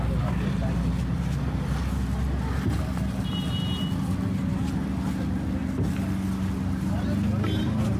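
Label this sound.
vehicle engine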